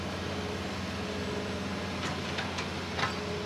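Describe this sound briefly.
Hitachi hydraulic excavator digging.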